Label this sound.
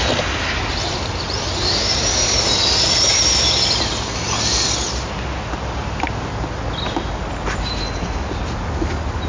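RC truck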